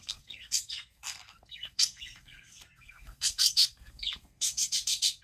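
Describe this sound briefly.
Pet parakeets chirping and chattering in quick runs of short, high chirps, with brief pauses between the runs.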